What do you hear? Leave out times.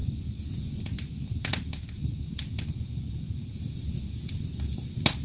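Logs burning in a fireplace, crackling with irregular sharp pops.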